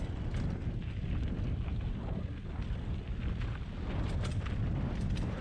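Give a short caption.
Mountain bike descending a dirt trail: wind buffets the microphone with a steady low rumble, and sharp clatters come from the bike and tyres over bumps several times.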